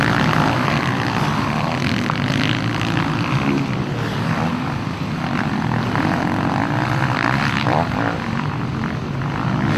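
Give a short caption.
Several supermoto motorcycle engines revving as bikes race past, their pitch rising and falling through gear changes and throttle.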